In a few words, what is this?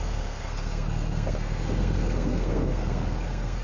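car exhaust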